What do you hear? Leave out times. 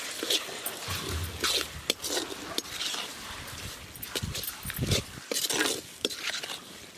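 Metal spatula stirring and scraping a wet onion-tomato masala around a kadai, in irregular strokes with clinks against the pan, as it sautés with salt and turmeric.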